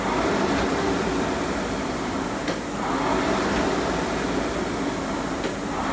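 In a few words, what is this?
rowing machine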